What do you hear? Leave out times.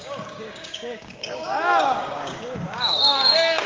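Basketball game sounds in a gym: a ball dribbling on the hardwood and sneakers on the floor.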